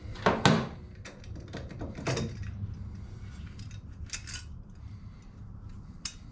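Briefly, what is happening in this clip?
Scattered metallic clinks and clatter of hand tools and bolts being handled while a cover is unbolted from a motorcycle.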